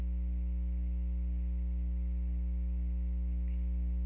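Steady electrical mains hum in the recording, caused by the laptop being plugged into its charger: a loud, unchanging low drone with a stack of evenly spaced overtones above it.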